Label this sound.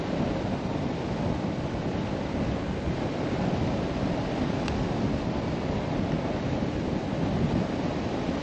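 wind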